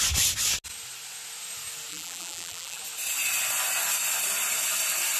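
Sandpaper rubbed by hand over a wall panel, sanding it smooth before painting. It starts in quick even back-and-forth strokes, then after a cut becomes a steadier scraping hiss that gets louder about three seconds in.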